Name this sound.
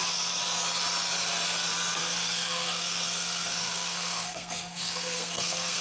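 RC car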